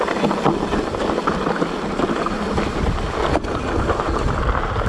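Mountain bike rolling fast down a loose, rocky dirt trail: wind rushing over the microphone and tyres crunching on gravel, with sharp clicks and rattles from the bike, the strongest about three and a half seconds in. The low rumble grows louder from about three seconds in.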